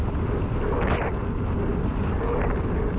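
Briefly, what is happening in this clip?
Steady wind rumble on the microphone.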